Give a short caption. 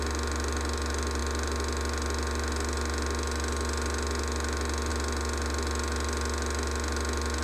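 16mm cine projector running, a steady unchanging mechanical whirr with a strong low hum under it.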